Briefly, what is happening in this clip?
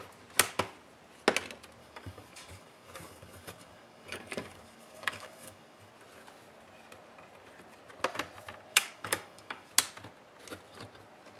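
Irregular clicks, taps and small snaps of plastic and metal as a laptop's display hinge cover, with its metal hinges, is worked off the bottom edge of the screen panel and handled. A few of the knocks are sharper and louder than the rest.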